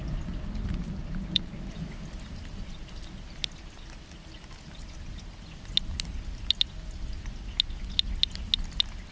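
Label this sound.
Geiger counter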